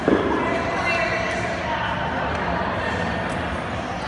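A single heavy thud about a third of a second in, echoing in a large hall, over a background of distant voices.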